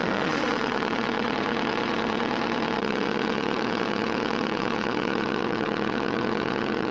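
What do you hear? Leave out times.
Cat 259D compact track loader's Cat C3.3B diesel engine catching and starting right after a fuel filter change and priming.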